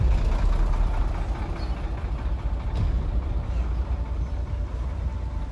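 Heavy dump truck's diesel engine running close by, a steady low rumble.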